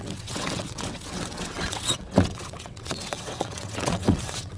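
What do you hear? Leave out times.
Insulated portable air-conditioner exhaust hose, wrapped in foil and bubble wrap, crinkling and rustling as it is handled and fitted into place, with scattered knocks and taps. A low steady hum runs underneath.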